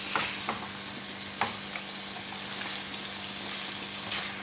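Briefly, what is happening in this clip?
Chicken pieces sizzling as they fry in oil in a pan, stirred with a spatula that scrapes and knocks against the pan now and then.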